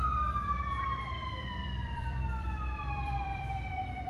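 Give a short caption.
Emergency vehicle siren on a slow wail.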